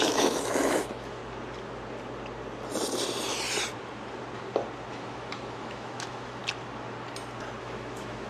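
A person slurping noodles twice, each slurp about a second long, with a few faint small clicks afterwards.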